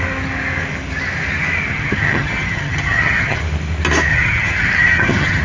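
Crows cawing over and over, with a few sharp clinks of a steel slotted ladle against an iron karahi, the loudest one nearly four seconds in.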